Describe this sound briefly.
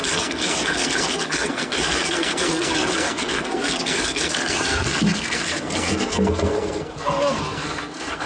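Water running in through a stock water trough's float valve as the trough fills, a steady rushing, splashing flow.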